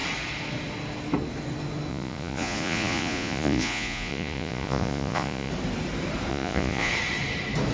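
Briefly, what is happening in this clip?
CHG-25×3200 guillotine shear line with automatic feeding and stacking, running: a steady metallic clatter and rumble of the rollers and machinery.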